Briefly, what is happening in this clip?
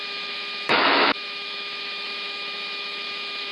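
Cockpit radio channel open between transmissions: a steady hiss with several faint, steady hum tones.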